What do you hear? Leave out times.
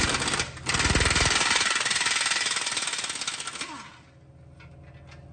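Air impact wrench hammering a 17 mm bracket bolt loose under a Toyota RAV4: a short burst, a brief pause.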